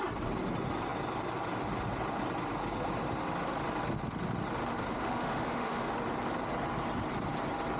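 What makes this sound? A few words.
truck engine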